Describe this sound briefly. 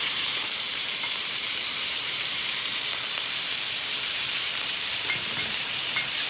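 Prime strip loin steak searing in a hot cast-iron skillet with garlic cloves and thyme, fat and juices sizzling steadily, with a few faint clicks.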